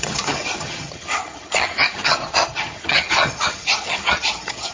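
A dog panting in quick, uneven breaths, a few puffs a second, while it thrashes about excitedly.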